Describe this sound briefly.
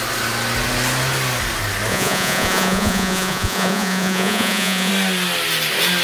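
Nissan Micra's small petrol engine revved repeatedly while the car stands still.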